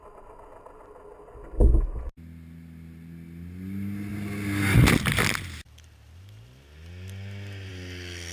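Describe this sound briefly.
Polaris RZR side-by-side's engine revving in a run of short clips, its pitch climbing and falling.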